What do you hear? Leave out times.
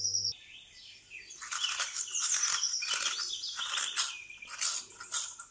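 Vegetable corer scraping and crunching into a raw peeled potato, a rapid run of short, squeaky scraping strokes that comes in several bursts.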